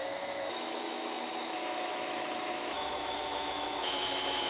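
Cordless drill running a 13/64-inch bit into a block of aluminium, cutting the pilot hole for a 1/4-20 tap. The motor whine holds steady, shifts in pitch a few times as the bit cuts, and dies away at the end.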